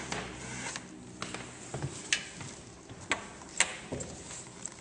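3/16-inch lacing rope being drawn through a trampoline grommet and over a button on the boat's rear bar: scratchy rope-on-fabric rubbing and zipping, with about five short sharp ticks between one and four seconds in.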